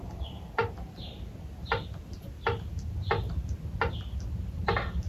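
Soft move clicks from a chess app on a TV as it replays a game, one click roughly every three-quarters of a second as each move is played.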